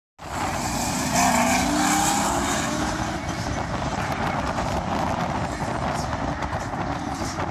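Drift cars on the track, engines running at high revs with tyre noise, loudest about one to three seconds in. The sound cuts in after a split second of silence.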